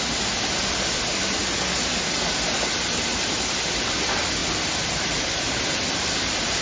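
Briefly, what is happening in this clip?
Steady rushing of a waterfall and the river flowing through a rock gorge, an even, unbroken water noise.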